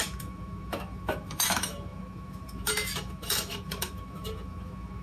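Thin aluminium sheet-metal chip guards clattering and clinking against the mill vise and table as they are handled and fitted: a string of sharp metallic rattles, the loudest just under one and a half seconds in.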